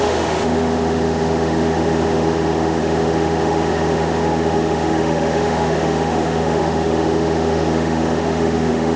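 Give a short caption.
Cessna 172 Skyhawk's piston engine and propeller at takeoff power, heard from the cockpit: a loud, steady drone through the takeoff roll and climb-out.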